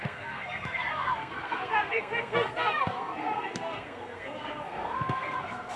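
Young football players shouting and calling to each other, several high children's voices overlapping. A few short thuds of the ball being kicked come through between the calls.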